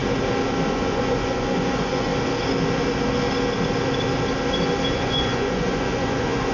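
Steady mechanical hum with several held tones from an AWEA BL-2018FM CNC horizontal boring mill running idle, its drives and pumps on, as it readies a tool change; a faint high whine comes and goes midway.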